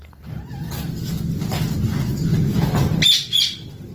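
Pet birds chirping, with two sharp high squawks about three seconds in, over a steady low rustling of close handling as a white pigeon is grabbed by hand.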